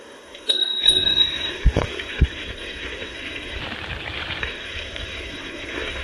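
A bicycle bell rung twice in quick succession, ringing out and fading, followed by a few sharp knocks from the bike. Then comes the steady crunch of bike tyres rolling on a gravel road.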